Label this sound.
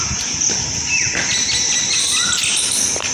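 insects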